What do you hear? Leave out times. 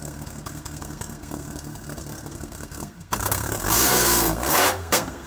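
R53 Mini Cooper S supercharged 1.6-litre four-cylinder with no catalytic converter and no mid-resonator, idling and blipped in short revs.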